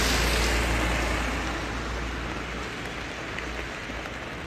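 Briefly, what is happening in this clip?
Steady rain falling, with many separate drops ticking on surfaces.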